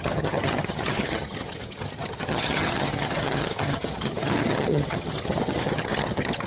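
Brown paper bag crinkling and rustling as it is handled close to the microphone.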